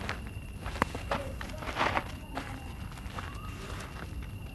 R. do Monte da Poça, Portugal - sound walking the dog
Braga, Portugal, 10 August, ~22:00